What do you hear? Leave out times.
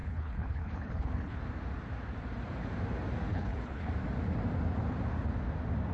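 Diesel locomotive hauling a train away into the distance.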